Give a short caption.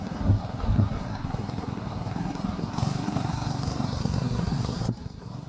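A small engine running steadily.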